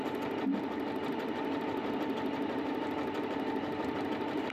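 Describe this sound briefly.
Singer C5605 sewing machine running steadily, its needle stitching a zigzag stitch through fabric.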